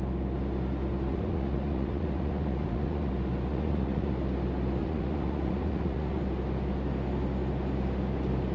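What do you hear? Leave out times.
Scania truck's diesel engine droning steadily under load, heard from inside the cab together with tyre and road noise.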